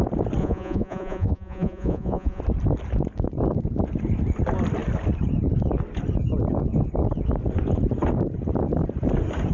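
Wind rumbling and buffeting on the microphone aboard a small fishing boat at sea, in irregular gusts with frequent sharp buffets.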